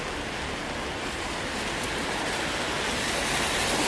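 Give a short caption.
Steady hiss of rain and traffic on a city street.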